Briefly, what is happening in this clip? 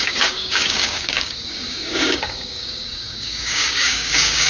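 Small wooden offcuts and a wooden strip being handled and set on a mitre saw's table: scattered light wooden knocks, clatters and rubbing, with the saw switched off. A faint steady high whine sits underneath.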